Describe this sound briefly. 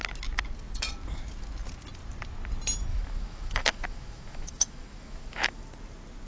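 Metal hand tools clinking and rattling as they are picked out of a tool kit and handled at a scooter's front brake caliper.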